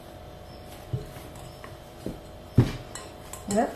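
Bread dough being kneaded and pressed by hand in a glass bowl, with a few soft knocks of the dough and hands against the glass, the loudest about three seconds in.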